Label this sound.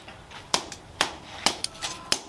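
hammer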